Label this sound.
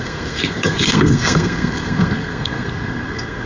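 handling noise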